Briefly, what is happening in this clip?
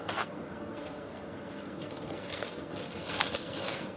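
A steady low mechanical hum.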